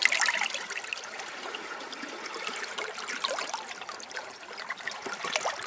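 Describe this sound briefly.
Shallow seawater sloshing and trickling over shore rocks in irregular surges.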